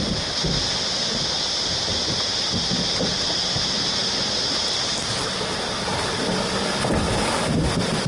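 River water rushing and splashing around a Toyota Hilux 4WD as it wades through a river crossing, over a steady high hiss. From about six and a half seconds in, irregular low thumps and surges get louder as the vehicle comes closer.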